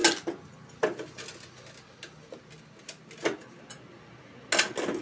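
Handling noises from small electrical parts being moved and set down: a few sharp clicks and knocks, a couple about half a second in, one in the middle and a quick cluster near the end, over a low steady hum.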